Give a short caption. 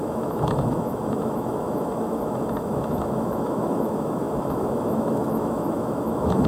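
Car driving, with steady road and engine noise.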